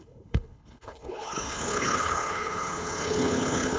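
A few sharp clicks, then about a second in a 24-volt brushless DC motor on its speed controller spins up, its whine rising in pitch as it turns a 500-watt permanent-magnet alternator. It settles into a steady electric hum with a whine over it.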